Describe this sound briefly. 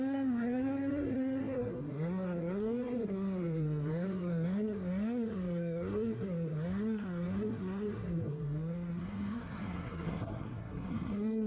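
Polaris Khaos snowmobile's two-stroke engine revving hard while ploughing through deep powder.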